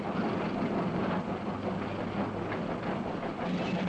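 Steam locomotive and rail wagons running in a railway yard, a dense, steady noise with no clear beat.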